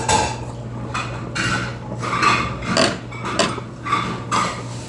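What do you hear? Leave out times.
Eating sounds close to the microphone: chewing at an even pace, with a few sharp clicks of metal chopsticks against the dishes.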